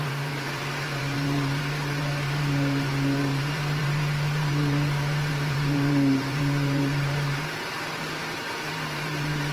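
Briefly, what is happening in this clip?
Shop vacuum running steadily as dust extraction for a handheld electric sander.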